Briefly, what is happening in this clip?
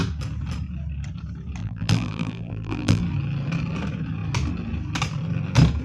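Beyblade spinning tops battling in a plastic stadium.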